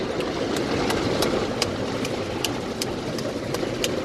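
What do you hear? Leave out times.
Automatic car wash heard from inside the car: a steady rush of water spray and brushes working over the body and glass, with scattered sharp ticks.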